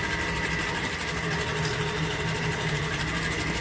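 A machine running steadily, with a constant high whine over a low hum.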